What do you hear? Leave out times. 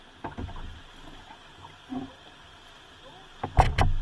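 Kayak paddling: paddle blades splashing in the water with a few knocks.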